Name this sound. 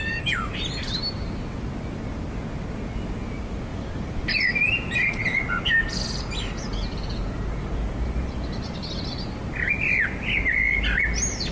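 songbird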